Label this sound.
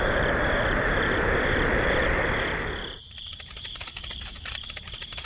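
wind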